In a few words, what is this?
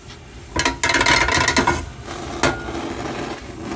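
gas stove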